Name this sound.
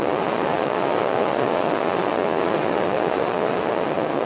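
rushing noise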